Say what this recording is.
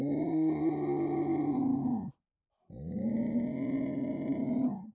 monster growl 2
animal, beast, beasts, big, creature, creatures, growl, growls, horror, monster, noises, roar, scary